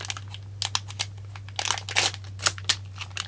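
Foil blind-bag packet crinkling as it is handled in a child's hands, in irregular crackles.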